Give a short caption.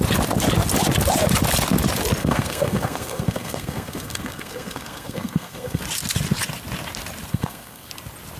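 Horses galloping on arena dirt.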